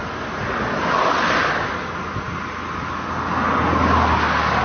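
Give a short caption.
Ocean surf and wind.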